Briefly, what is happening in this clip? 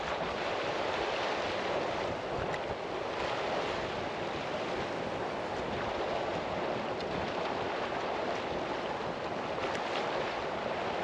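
Steady rushing noise of waves and wind, with no break or change.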